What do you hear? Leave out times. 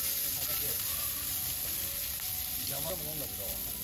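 Horumon sizzling steadily as it fries in a frying pan over a wood fire, turned with cooking chopsticks.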